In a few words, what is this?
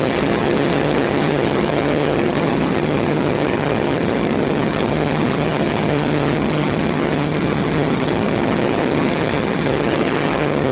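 wind noise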